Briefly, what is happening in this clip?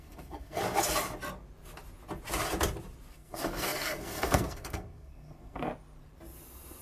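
Aluminium lamp chassis of a computed-radiography scanner's plate eraser being slid out of its sheet-metal housing.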